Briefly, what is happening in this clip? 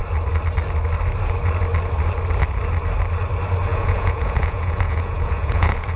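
Wind rushing over an action camera's microphone on a road bike at about 25 to 30 mph: a loud, steady low rumble, with scattered sharp clicks.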